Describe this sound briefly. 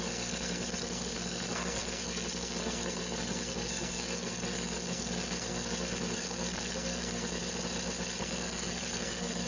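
Stick-welding (SMAW) arc crackling and hissing steadily as an electrode burns along a steel pipe joint, over the steady hum of an engine-driven welding machine.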